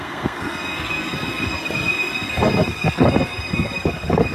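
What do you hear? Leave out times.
Melbourne C class (Alstom Citadis) low-floor tram running past at close range as it draws into a stop: a steady rumble.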